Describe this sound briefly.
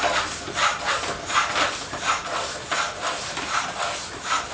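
Floor pump with a pressure gauge inflating a bicycle tyre's inner tube.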